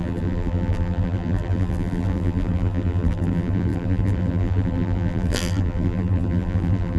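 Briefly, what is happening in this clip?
Airbus A320 jet engines at takeoff thrust, heard from inside the cabin over the wing during the takeoff roll.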